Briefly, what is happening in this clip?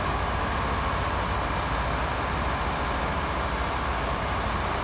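Diesel engine of a Sinotruk HOWO 371 twelve-wheel dump truck running steadily while it drives the hydraulic hoist raising the tipper body.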